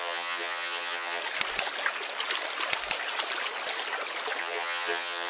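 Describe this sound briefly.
Steady rushing and trickling of flowing stream water.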